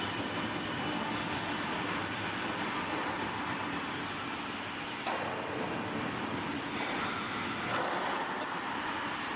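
Loud, steady machinery noise of a factory workshop, a dense rumble and hiss that changes character about five and a half seconds in.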